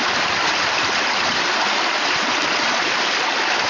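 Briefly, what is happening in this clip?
Steady rush of running water, like a stream, unchanging throughout.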